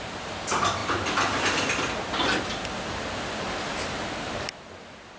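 Mechanical clattering and clicking from a DEVE hydraulic elevator's sliding doors and door mechanism, busiest about a half to two and a half seconds in. It breaks off suddenly near the end to a quieter steady background.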